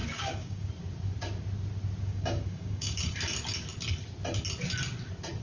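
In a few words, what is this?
insect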